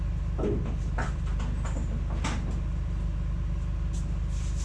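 Rollback tow truck's engine running steadily as a low, evenly pulsing drone, with a few sharp metal knocks and clanks in the first half.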